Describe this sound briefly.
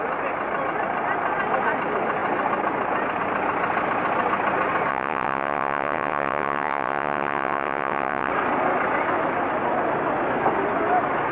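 Small diesel locomotive of a narrow-gauge beach train running steadily.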